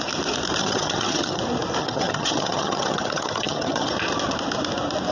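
A flock of fighter pigeons in flight, their wings flapping and clapping as a steady run of quick, irregular clicks.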